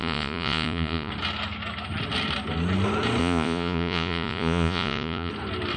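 Off-road 4x4 pickup's engine revving in the mud pit: the pitch climbs and then eases off about three seconds in, with a second, shorter rev near the end.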